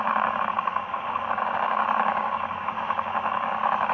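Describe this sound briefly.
A boat's engine running steadily while the boat is under way.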